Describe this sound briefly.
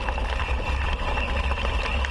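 Mountain bike riding fast down a rocky dirt trail, heard close up from the bike or rider: a heavy wind rumble on the microphone, with tyres crunching and the bike rattling over stones.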